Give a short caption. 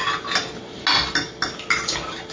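Metal forks tapping and scraping on glass plates during a meal: a string of short clinks.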